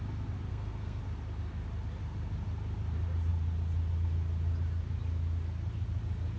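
Narrowboat's engine running at a steady low chug under way, growing a little louder about two and a half seconds in. A single sharp knock sounds near the end.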